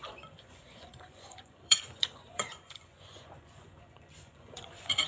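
Metal spoon and fork clinking against a ceramic soup bowl while eating: three sharp clinks about two seconds in and a couple more near the end.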